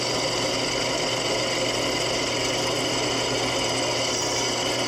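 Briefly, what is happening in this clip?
Drill press running, its freshly hand-sharpened twist drill cutting into a metal plate.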